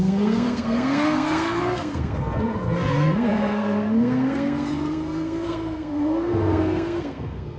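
Drift car's engine revving up and down through a drift, with tyres squealing. The sound drops away about seven seconds in as the car moves off.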